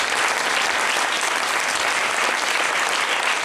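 Theatre audience applauding steadily, a dense sustained clapping.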